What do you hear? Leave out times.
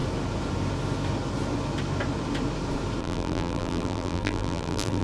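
Inside a Class 360 Siemens Desiro electric multiple unit, the carriage hums steadily with its motor and ventilation drone as the train slows to a stop at a station platform. A few sharp clicks and knocks come from the carriage.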